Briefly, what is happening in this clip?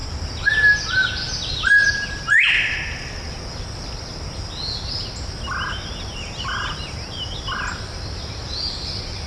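Quail whistle calls traded with a person's mouth-whistled imitation.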